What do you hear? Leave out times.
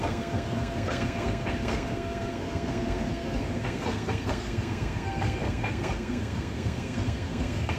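Indian Railways LHB passenger coaches rolling past.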